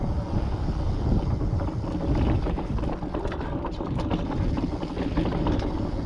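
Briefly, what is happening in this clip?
Mountain bike riding over sandstone slickrock: steady wind noise on the camera microphone over low tyre rumble and bike rattle.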